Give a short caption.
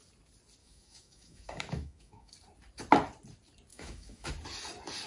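A man's short pained noises while eating a ghost-pepper hot wing, reacting to the chili burn.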